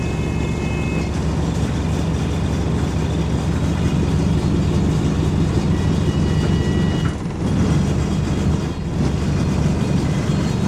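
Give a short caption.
Interior noise of double-decker bus WS116 on the move: the engine running under heavy rattling of loose panels and fittings.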